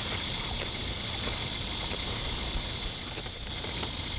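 Steady, high-pitched insect chorus in the summer grass, faint and unbroken.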